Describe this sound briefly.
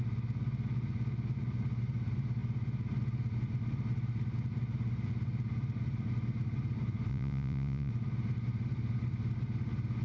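Light aircraft's piston engine and propeller running steadily in cruise, heard from inside the cockpit as a loud, even drone.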